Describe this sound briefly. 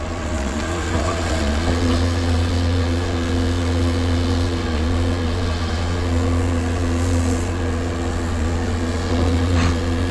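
Caterpillar 308 mini excavator's diesel engine running steadily while it digs and swings, its hydraulics working.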